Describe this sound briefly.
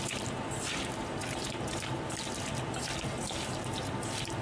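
Chopsticks stirring sliced lotus root through a wet egg-and-flour batter in a stainless steel bowl: a stream of irregular wet squelches and light clicks of the chopsticks against the bowl, over a steady low hum.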